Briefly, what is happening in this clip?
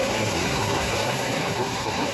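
JR Kyushu 811 series and 813 series electric trains coupled together passing close by.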